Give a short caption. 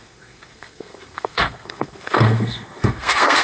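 Handling noise: a short rustle, a quiet stretch.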